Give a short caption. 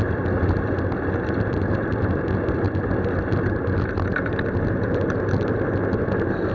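Riding noise picked up by a handlebar-mounted camera on a moving bicycle: a steady rumble of wind and tyres on a wet road.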